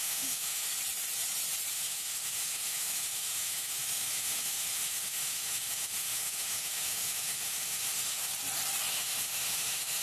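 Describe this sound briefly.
Soy-sauce-marinated chicken drumsticks sizzling steadily in hot oil in a non-stick pan as the pieces are laid in one by one.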